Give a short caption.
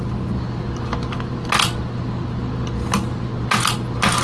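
Several small sharp clicks.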